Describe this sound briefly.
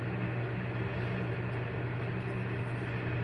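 A steady mechanical hum with a low droning tone and a hiss over it, unchanging throughout, with a few faint clicks.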